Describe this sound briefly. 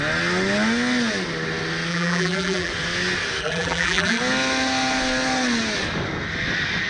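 2004 Polaris RMK 800 snowmobile's two-stroke twin engine revving up and down repeatedly as the sled is ridden through deep powder, its pitch rising and falling with the throttle.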